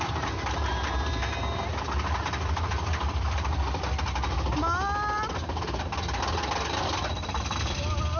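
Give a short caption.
Big Thunder Mountain Railroad coaster train rumbling steadily along its track at speed.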